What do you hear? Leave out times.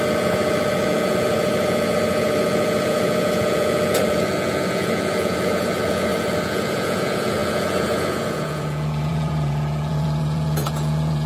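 Diesel fuel-injection pump test bench running, its drive spinning a rotary distributor-type injection pump under test with a steady mechanical hum and whine.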